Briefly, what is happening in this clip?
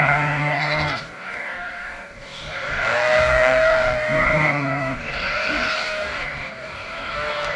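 A flock of sheep bleating, with many calls overlapping and following one after another without a break.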